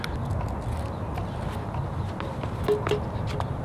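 Athletic shoes scuffing and tapping on a concrete shot put circle as a thrower turns through a rotational throw. A few sharp taps come in the last second and a half, the loudest with a brief squeak, as he drives through to the release.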